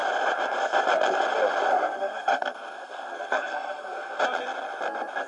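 SBox ghost box sweeping through radio stations: a steady rush of radio static broken by short clicks, about one a second, as it jumps from frequency to frequency, with brief snatches of station audio.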